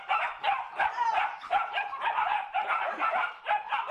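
A litter of black standard poodle puppies yipping and barking, many short high calls overlapping one another in quick succession.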